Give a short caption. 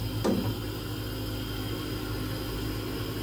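Steady hiss of a gas burner on full flame under an empty frying pan.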